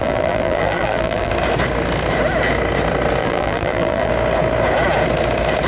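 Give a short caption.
Stepper motors of a 2000 mW diode laser engraver whining as the laser head moves back and forth engraving wood.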